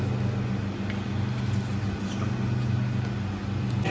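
A steady low mechanical hum, with faint rasping and a few light ticks from sandpaper being rubbed over a leg bone to scrape off the muscle fibres still attached to it.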